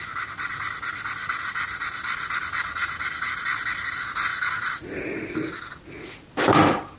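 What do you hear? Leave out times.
Pencil shading on drawing paper.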